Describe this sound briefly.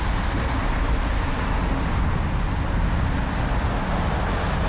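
A car driving along a city road: steady engine rumble and tyre and road noise, with the sound of the surrounding traffic.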